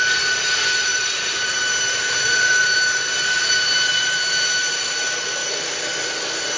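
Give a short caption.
Electric sawmill machinery running: a Timbery band sawmill and its twin-blade edger, driven by electric motors, give a steady high whine over a noisy hum.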